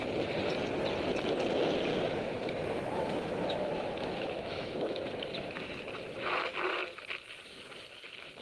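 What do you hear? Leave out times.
Mountain bike riding over a dirt and gravel trail.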